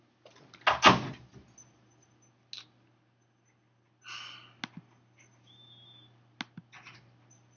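A loud thump about half a second in, then a few sharp clicks and short rustles over a faint steady low hum: handling noise at a computer desk, with mouse or keyboard clicks as the slideshow is closed.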